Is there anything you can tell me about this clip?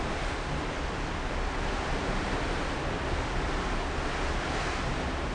Soundscapes > Other
Helicopter leaving ship and message from captain
The Netherlands Coastguard helicopter leaving the Sky Princess cruise ship after picking up a patient for a medical emergency. About 2 minutes in you can hear the captains announcement over the tannoy.
coast, coastguard, emergency, evacuation, helicopter, medical, north, ocean, sea, ship